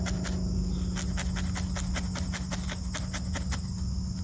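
Felting needle stabbing repeatedly through wool into a foam pad: a quick, slightly irregular run of sharp little ticks, about four or five a second. Insects chirr steadily behind.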